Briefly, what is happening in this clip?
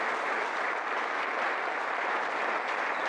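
A roomful of people giving a standing ovation: many hands clapping in a dense, unbroken applause that keeps an even level.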